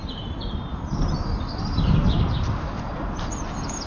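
Small birds chirping in short calls over a steady low outdoor rumble, which swells about two seconds in.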